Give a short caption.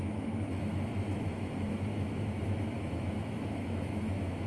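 A steady, unchanging low rumble with a hiss over it and a low hum running through it.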